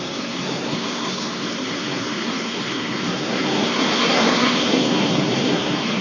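Steady outdoor background hiss with no distinct event, swelling a little about three and a half seconds in.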